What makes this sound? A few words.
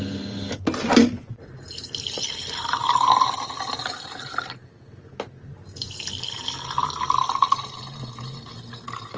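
pouring liquid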